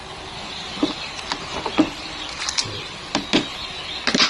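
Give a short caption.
Kitchen handling noises: light, irregular clicks and knocks.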